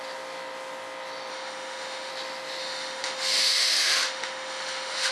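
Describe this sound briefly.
Paper pattern sheet rubbing and rustling under the hands as it is pressed flat on a worktable.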